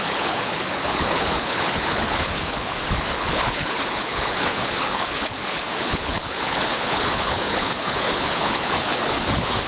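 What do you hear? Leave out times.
Small lake waves breaking and washing up a gravel beach, with steady wind noise on the microphone.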